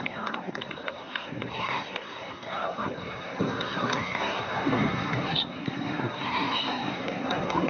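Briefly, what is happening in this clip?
Several people's voices calling and shouting across an open soccer field, overlapping one another.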